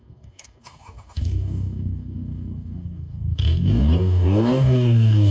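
Honda Civic engine running with an aluminium turbo whistle in its tailpipe. The engine comes in about a second in, then is revved up and down several times from about halfway, getting louder. The whistle gives nothing: no turbo whistle is heard.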